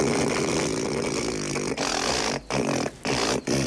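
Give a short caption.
A man loudly hawking up phlegm from the back of his throat, gathering a big gob of mucus to spit, in several long throaty pulls with short breaks between them.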